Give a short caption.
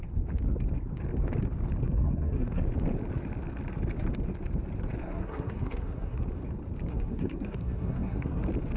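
Wind buffeting the microphone of a camera on a moving bicycle, over the crunch of tyres rolling on a loose gravel track and the bike rattling over bumps.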